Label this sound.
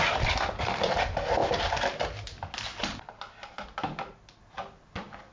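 plastic wrap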